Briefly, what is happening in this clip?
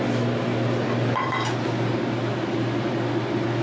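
Steady hum of kitchen equipment.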